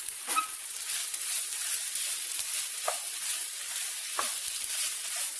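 Soya chunks, cauliflower, carrot and onion sizzling in oil in a frying pan while being stirred with a wooden spatula, a steady hiss with a few louder strokes as the spatula pushes through the pan.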